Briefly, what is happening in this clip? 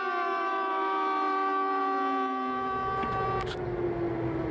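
Outdoor civil defense warning siren sounding a multi-tone chord during a siren test.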